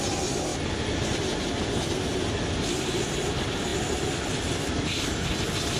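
Cobbler's finishing machine running steadily, its sanding belt sanding the edge of a Vibram rubber protective sole to rough it up so the glue adheres better.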